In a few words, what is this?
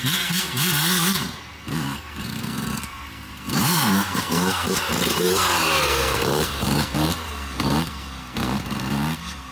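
dirt bike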